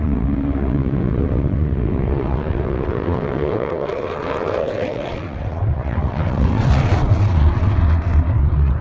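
Jet engines of Blue Angels F/A-18 Hornets running as they taxi, a loud, steady roar with a high whine that grows louder in the second half.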